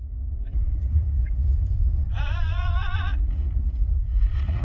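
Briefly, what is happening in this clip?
Steady low rumble of a car's engine and tyres, heard from inside the cabin as it turns on a snow-covered track.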